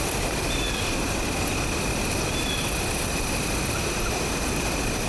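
Crickets trilling steadily in a quiet field, with three short faint chirps in the first few seconds.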